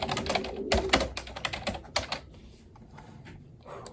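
Typing on a computer keyboard: a quick run of keystrokes for about two and a half seconds, then a few scattered key presses.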